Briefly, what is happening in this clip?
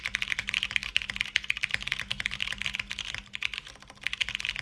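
Steady fast typing on a custom mechanical keyboard: a Hiney Ibis case with polycarbonate plate, Cherry Ergo Clear tactile switches lubed with 105 oil, and XMI keycaps, giving a dense stream of key clacks.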